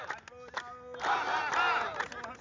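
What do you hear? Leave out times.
A group of people laughing and calling out loudly together while clapping their hands, a laughter-club exercise of deliberate group laughter. The voices come in waves with several long held shouts, and sharp hand claps fall between them.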